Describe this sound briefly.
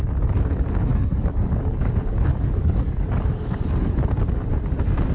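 Rhaetian Railway narrow-gauge passenger train running along the track, a steady rumble of wheels and rails mixed with wind on the microphone.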